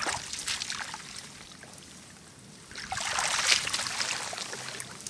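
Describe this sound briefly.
Water splashing and sloshing.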